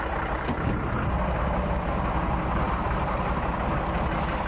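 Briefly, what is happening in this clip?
Caterpillar marine diesel engine running steadily, heard close through the open engine hatch, a dense low rumble with a faint fast ticking over it.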